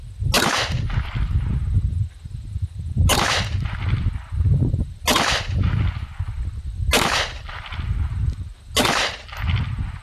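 Five single pistol shots from a .380 ACP handgun firing 95-grain Magtech full metal jacket rounds, spaced about two seconds apart, each with a short echo tail.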